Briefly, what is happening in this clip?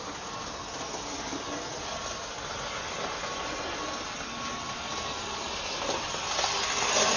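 Märklin H0 model electric locomotive (ÖBB 1118, Märklin 3369), fitted with a high-performance motor and ball bearings, running without a train on Märklin M-track.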